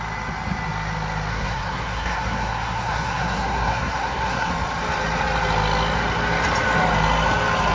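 Tractor engine running steadily under a low, even engine note, growing a little louder about halfway through.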